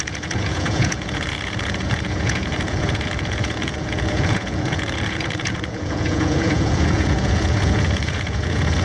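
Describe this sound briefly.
Studebaker M29C Weasel's six-cylinder petrol engine running as the tracked vehicle drives across grass.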